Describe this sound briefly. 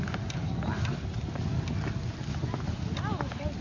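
Indistinct voices of people talking at a distance over a steady low rumble, with footsteps and a few sharp clicks.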